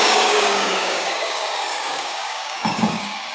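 Electric car polisher switched off, its motor whine falling in pitch and fading as the pad spins down. A short, soft thump about two and a half seconds in.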